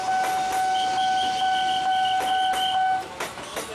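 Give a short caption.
A level-crossing warning siren holds one steady high tone while a JR 203 series electric commuter train passes, its wheels clattering over the rail joints.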